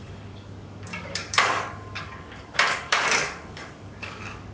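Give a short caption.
Scattered metallic clinks and clanks of metal angle gusset bars and small bolts and nuts being handled and fitted to the legs of a CNC router stand.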